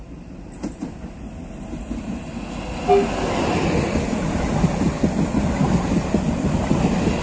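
Electric multiple-unit passenger train approaching and then passing close by at speed. Its sound grows over the first half, then settles into a loud steady rumble of wheels on rail with a clickety-clack over the rail joints. A brief tonal blip about halfway in is the loudest moment.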